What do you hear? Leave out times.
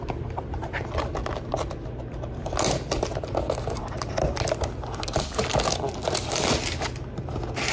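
Cardboard trading-card blaster box being handled and torn open: irregular crinkling, rustling and tearing of cardboard, with a few sharp snaps as flaps pull loose.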